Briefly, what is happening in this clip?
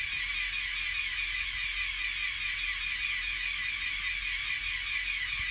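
A LEGO Technic air compressor, several small electric motors driving pneumatic pumps, runs with a steady buzzing chatter.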